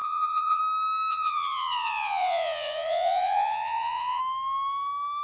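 Siren wail: one slow sweep that holds high, falls over about a second and a half, then climbs back up and fades out.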